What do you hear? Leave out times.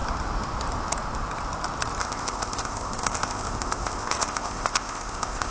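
Steady rain falling, with close drops ticking irregularly on a nearby surface over a low steady rumble.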